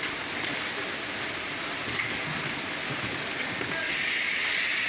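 Automatic carton tape sealer running, its drive belts pulling a cardboard carton through over roller conveyors, amid steady factory machine noise. About four seconds in, a louder, brighter rushing noise sets in as the carton passes through the sealer.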